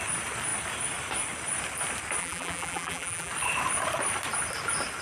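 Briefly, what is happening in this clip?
Night forest ambience in light drizzle.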